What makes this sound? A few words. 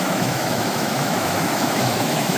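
river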